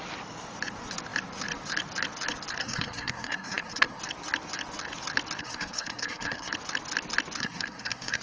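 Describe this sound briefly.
Antique Willcox & Gibbs chain-stitch sewing machine sewing through fabric as its handwheel is turned by hand: a fast, even run of mechanical clicking, one click per stitch. Two sharp clicks come before the stitching starts.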